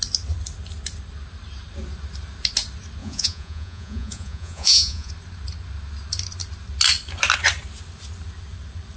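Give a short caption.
Hand-handling noises of paracord craft materials on a cutting mat.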